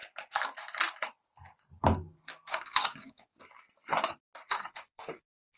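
Trading cards and their packaging being handled: about ten short, scratchy rustles and snaps at irregular intervals.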